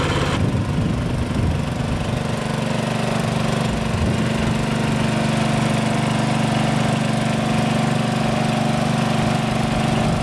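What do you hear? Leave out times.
Small utility engine running steadily at constant speed.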